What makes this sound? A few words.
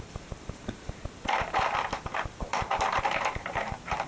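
markers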